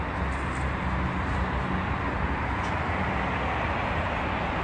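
Steady noise of a car driving: a low rumble of engine and road under a rushing hiss.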